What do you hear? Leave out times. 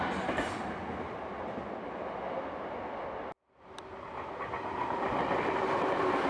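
Red Meitetsu electric train running through the station: the rumble and clatter of wheels on rails swells and eases as train noise passes, with a steady motor or wheel whine on top.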